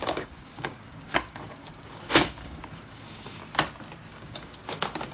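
Scattered sharp plastic clicks and knocks from a car grille and its clips being worked by hand at the front bumper cover, about eight in all, the loudest about two seconds in.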